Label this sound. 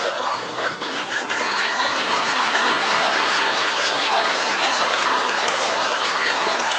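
audience laughter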